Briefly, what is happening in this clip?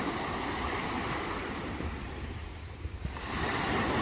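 Waves breaking on a sandy beach, the surf rising and falling in two long surges, with wind buffeting the microphone.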